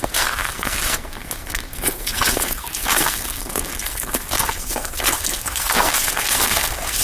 Soundscapes > Nature
Stamping Through Creek and River Stones , Fern Canyon Redwoods
Stomping and sloshing through a creek bed and river rocks recorded in the redwoods of california, Fern Canyon CA recorded on a Tascam D-05 field recorder